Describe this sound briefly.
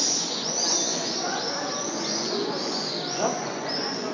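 A flock of small birds chirping busily and without pause, in a dense chorus of high, quick chirps, with a murmur of voices underneath.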